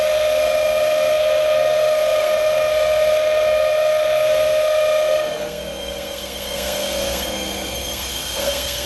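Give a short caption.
CNC drill line spindle driving an end mill around a circular cut in steel plate: a steady machine whine made of several steady tones.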